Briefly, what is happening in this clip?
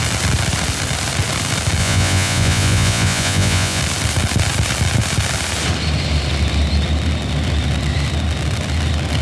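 Black Cat 3 Minute Fountain, a ground firework fountain spraying sparks: a loud, steady hiss with rapid crackling.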